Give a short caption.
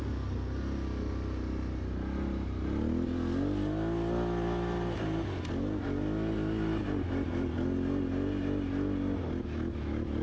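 Quad-bike (ATV) engine under way, its pitch rising and falling again and again as the throttle is opened and eased off.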